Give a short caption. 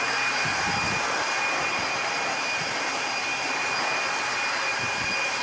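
Large 890 kW diesel generator set running at speed.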